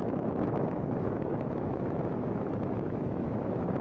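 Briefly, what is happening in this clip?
Steady rush of wind over the microphone while riding a Suzuki Smash 115 motorcycle at speed, with the bike's running and road noise mixed in.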